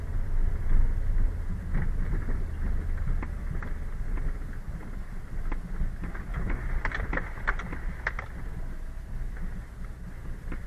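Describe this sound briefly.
Car driving on a rough, not-yet-asphalted dirt road: a steady low rumble of engine and tyres.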